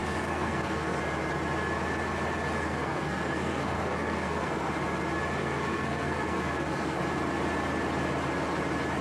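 Steady hiss with a thin, constant high-pitched whine and a low hum underneath, unchanging throughout.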